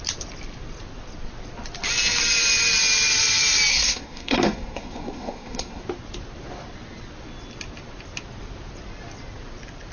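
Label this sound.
cordless screwdriver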